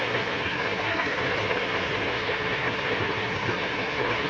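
Steady background hum and hiss of a running machine, even throughout with no knocks or clicks.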